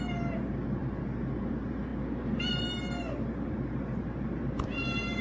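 Three faint, high-pitched drawn-out cries, evenly spaced about two and a half seconds apart, each just under a second long and dropping in pitch at the end, over a steady low hum.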